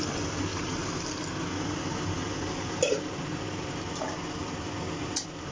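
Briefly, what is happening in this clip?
Chicken masala sizzling steadily in a metal pot on a gas stove as water is added.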